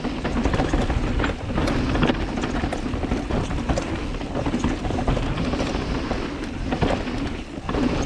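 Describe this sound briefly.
Specialized Status mountain bike descending a rocky dirt trail: steady, loud rolling noise from the tyres on gravel and stones, broken by frequent knocks and rattles as the bike hits rocks and roots.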